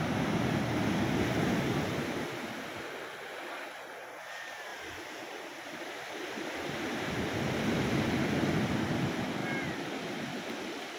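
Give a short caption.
Sea waves breaking and washing up a beach.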